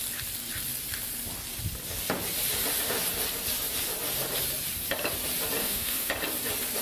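Sliced potatoes with onion and garlic frying in olive oil in a pan, a steady sizzle, with a few short knocks as the pan is shaken and tossed over the gas burner.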